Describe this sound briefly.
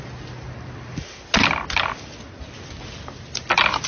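Food-preparation sounds: sharp snips and cracks of poultry shears cutting through a raw chicken.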